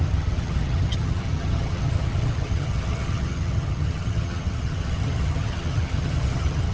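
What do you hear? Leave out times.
City street ambience dominated by a loud, uneven low rumble, with general urban and traffic noise behind it.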